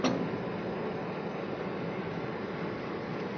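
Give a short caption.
WDM3A diesel locomotive's 16-cylinder ALCO engine idling steadily at close range.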